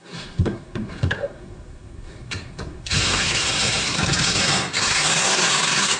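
DeWalt cordless driver spinning a socket to run down the nuts on a Miata rear strut's top mount, in two runs of a second or more each, with a short break between them. Before it, a few knocks as the socket is fitted onto the nut.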